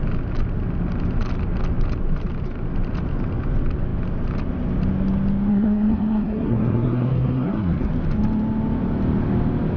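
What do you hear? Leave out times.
Nissan 370Z's 3.7-litre V6 engine running under way, heard from inside the cabin over tyre and road noise.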